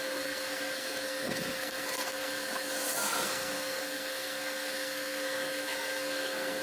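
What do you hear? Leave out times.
Steady mechanical hum with a constant hiss, broken by a few brief swells of rushing noise.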